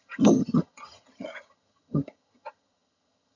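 A saree being flicked open with a swish of cloth, then soft thumps as the fabric lands on the table about half a second in and again near the middle.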